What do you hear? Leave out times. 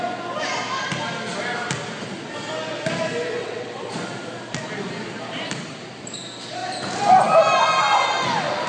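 A basketball bouncing on a hardwood gym floor at irregular intervals, each bounce echoing in the large hall, with voices talking in the background.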